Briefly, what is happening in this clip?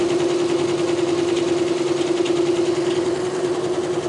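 BAi multi-needle embroidery machine running and stitching, a steady mechanical hum with rapid stitching whose pitch shifts a few times as the machine's speed changes.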